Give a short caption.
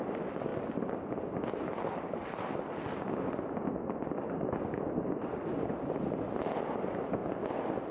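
Massed fireworks going off all at once across a wide area: an unbroken din of bangs and crackle from many rockets and firecrackers.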